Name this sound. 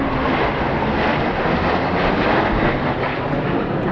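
jet aircraft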